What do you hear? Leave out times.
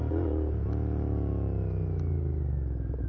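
Royal Enfield Continental GT650's 648 cc parallel-twin engine under way.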